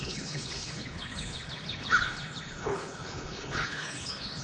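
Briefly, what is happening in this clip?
Several birds singing and calling at once: overlapping chirps, trills and quick runs of repeated notes, over a low steady background rumble.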